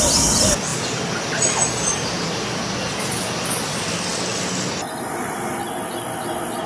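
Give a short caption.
Outdoor nature sound that changes abruptly several times. A faint hiss comes first.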